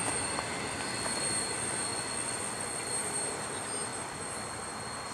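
Intermodal freight train cars rolling past: a steady rumble and rattle of steel wheels on the rails, with a thin, steady high whine over it.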